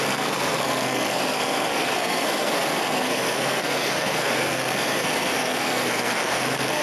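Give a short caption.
Plasser & Theurer railway track maintenance machinery running at close range, a steady, dense engine and machinery noise with the clatter of its working gear.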